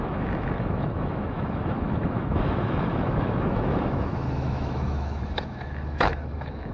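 Wind rushing over a handlebar-mounted camera's microphone on a moving bicycle, with road rumble and nearby car engines. A low steady engine hum comes in past the middle, and there is one sharp knock near the end.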